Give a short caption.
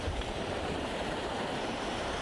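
Small waves of the calm Sea of Azov breaking and washing up a sandy shell beach, a steady wash of surf, with wind rumbling on the microphone.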